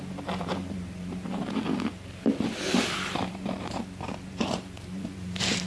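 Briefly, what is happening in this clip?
Handling noise from plastic toy figures being moved and set down by hand.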